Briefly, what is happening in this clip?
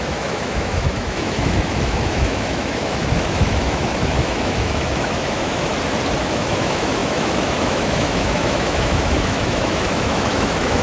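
Small mountain river rushing over stones: a steady, even rush of flowing water.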